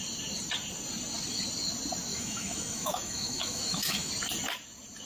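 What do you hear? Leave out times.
Forest ambience: a steady high-pitched insect drone, with scattered clicks and rustles of fruit being picked up from dry leaf litter.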